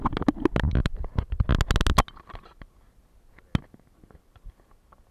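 Handling noise from a body-worn action camera: fingers and clothing rubbing and knocking against the casing and microphone, loud for about two and a half seconds. After that it drops to faint rustling, with a single sharp click about three and a half seconds in.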